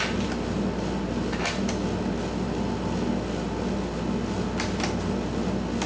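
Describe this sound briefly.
Steady hum of room air-conditioning.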